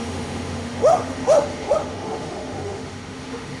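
An animal giving three short hooting calls about half a second apart, over a faint steady hum.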